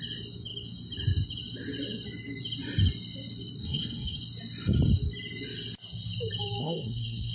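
Crickets chirping in a steady rhythm, about three high pulses a second, with a few dull low thumps, the loudest about four and a half seconds in.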